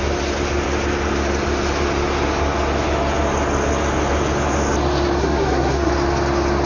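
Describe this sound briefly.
Tractor-driven peanut thresher running steadily while peanut plants are fed into it: a constant low engine drone with a few steady tones and a wide mechanical noise on top.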